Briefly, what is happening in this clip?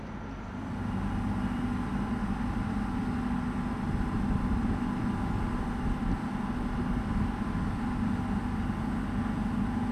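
ÖBB Railjet express train moving slowly alongside the platform, its electric drive giving a steady hum with a few held whining tones.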